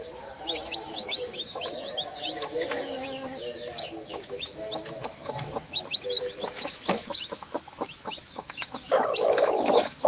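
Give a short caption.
Broody village hen clucking softly and almost continuously to her newly hatched chicks.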